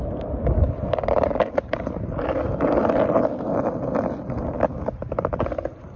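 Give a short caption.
Skateboard wheels rolling on a concrete sidewalk.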